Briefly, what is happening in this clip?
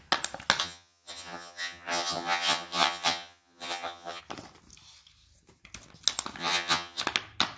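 A small dog chewing a plastic bottle: rapid crinkling and crackling of the plastic under its teeth, in bursts with short pauses.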